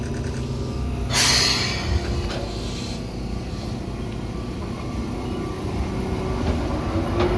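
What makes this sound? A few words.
train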